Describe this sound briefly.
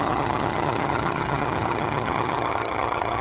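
Small Jean Comby UNIS live-steam toy engine running steadily under gas firing, a fast even chuffing clatter over a steady hiss.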